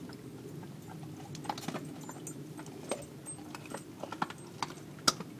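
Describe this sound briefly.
Airedale terrier chewing raw beef rib bones: faint, irregular crunches and clicks.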